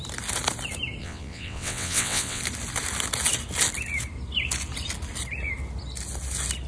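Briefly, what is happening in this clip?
Soft, scattered taps and light crackles as a fingertip pokes and taps a mushroom cap and the dry leaf litter around it. Small birds chirp briefly again and again in the background over a low, steady rumble.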